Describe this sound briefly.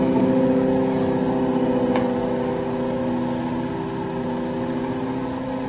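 Grand piano chord left ringing, its sustained notes slowly dying away.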